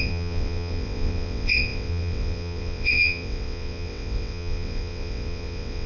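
CLAREBLEND Mini microcurrent device's two handheld probes beeping: four short, high beeps a second or more apart, two of them doubled because the probes are not beeping in unison.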